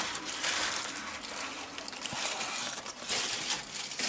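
Aluminium foil crinkling and crumpling as it is pulled and squashed together by hand: an irregular rustle with sharp crackles.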